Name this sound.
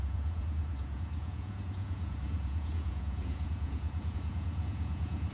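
diesel locomotive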